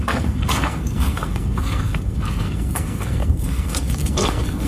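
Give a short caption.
Footsteps on concrete paving.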